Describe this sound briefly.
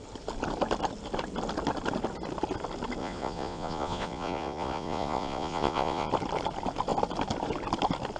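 Food frying in pans set on campfire embers, giving a dense sizzle and crackle.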